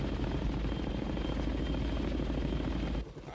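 Tandem-rotor military helicopter in flight, a loud low rumble with a rapid, regular rotor chop and a faint steady high whine above it. It starts abruptly a moment in and cuts off about three seconds later, as a quieter cabin sound and a woman's voice take over.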